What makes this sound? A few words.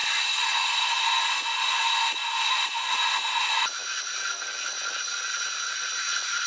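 lathe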